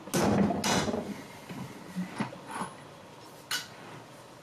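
Two sharp metal clanks about half a second apart, followed by a few lighter clicks and one more tick: steel hand tools and sockets being handled against a transmission case and bench.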